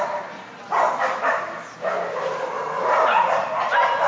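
A dog barking repeatedly, sharp barks at first, then a busier run of barking.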